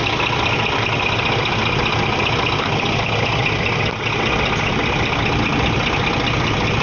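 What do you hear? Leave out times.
Scania R480 tractor unit's diesel engine idling steadily.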